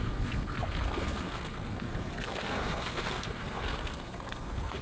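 Outdoor sound over open water: wind rumbling on the microphone, with small irregular splashes of water.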